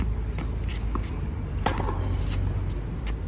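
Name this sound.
tennis racket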